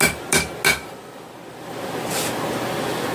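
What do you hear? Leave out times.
Hand hammer striking red-hot 5/16-inch round steel on an anvil while the tip is rolled into a hook: a single blow.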